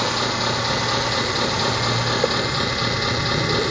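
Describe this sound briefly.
Radio-controlled hydraulic model excavator and dump trucks working, giving a steady engine-like drone.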